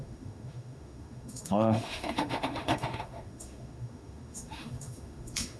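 A few soft computer mouse clicks around a brief spoken word, and one sharp click near the end, over quiet room tone.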